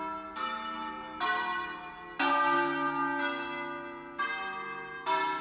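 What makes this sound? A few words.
church bell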